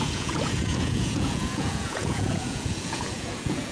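Wind rumbling on the microphone, with a few faint clicks.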